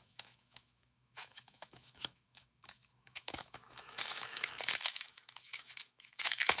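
Sparse light clicks of card handling at first, then from about four seconds in a Disney Lorcana foil booster-pack wrapper crinkling and tearing, loudest near the end.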